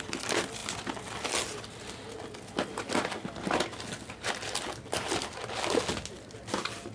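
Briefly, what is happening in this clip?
Plastic trading-card pack wrappers crinkling and tearing open, with cards being handled.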